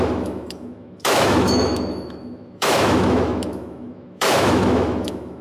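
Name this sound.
pistol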